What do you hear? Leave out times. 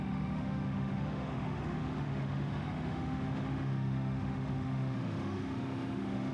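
Engines of several heavy off-road trucks running and revving under load as they churn through a deep mud pit, their overlapping notes shifting in pitch.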